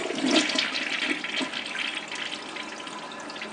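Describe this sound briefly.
Toilet flushing: water rushes into the bowl and swirls down the drain.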